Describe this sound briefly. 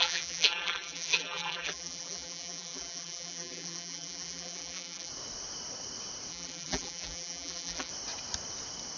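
Crickets chirping in a steady high trill.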